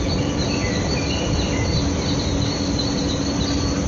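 Insects chirring steadily outdoors, a continuous high-pitched buzz, with a few faint higher chirps over a low steady hum.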